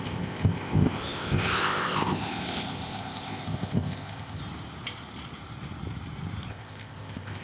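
Riding noise from a bicycle on a paved road: irregular low rumble and wind on the microphone. A motorbike passes about one and a half seconds in, as a brief swelling hiss that fades.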